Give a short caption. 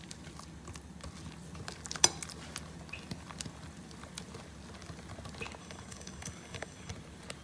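Wire whisk beating thick besan-and-flour batter in a glass bowl as water is worked in: a steady run of light, wet clicks and scrapes.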